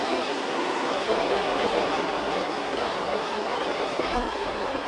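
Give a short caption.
Heavy storm surf breaking on a rocky shore: a continuous, steady rush of waves, with wind blowing over it.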